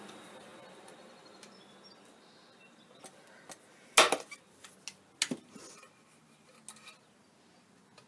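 Hand pop-rivet tool being worked and handled: sharp metallic clicks, two louder ones about four and five seconds in, with a few fainter clinks around them.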